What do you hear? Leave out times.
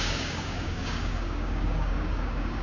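City street ambience: passers-by talking over a steady low traffic rumble.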